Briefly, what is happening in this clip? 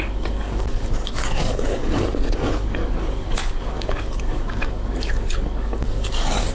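Close-miked biting, crunching and chewing of frozen shaved ice.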